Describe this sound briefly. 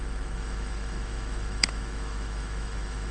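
Three sharp computer mouse clicks.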